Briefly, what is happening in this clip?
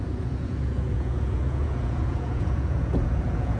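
Steady low rumble of a motor vehicle running nearby.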